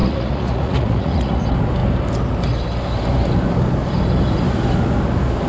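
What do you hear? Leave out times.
Small boat's outboard motor idling steadily, with wind and sea noise.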